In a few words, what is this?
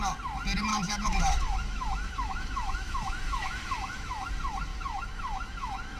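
siren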